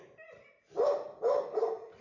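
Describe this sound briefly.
Dog barking in short runs of two or three loud barks, with brief pauses between the runs.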